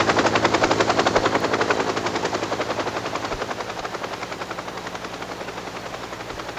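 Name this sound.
helicopter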